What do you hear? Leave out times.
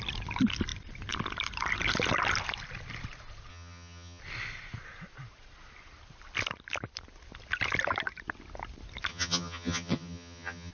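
Seawater sloshing and gurgling around a swimmer's GoPro camera housing as it rides half-submerged at the surface and goes underwater, under a steady low rumble.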